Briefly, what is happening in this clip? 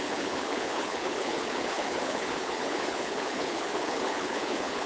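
Small waterfall cascading in several streams over boulders into a pool: a steady, even rush of falling water.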